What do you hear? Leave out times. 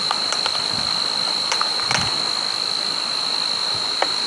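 Steady high-pitched trilling of an insect chorus.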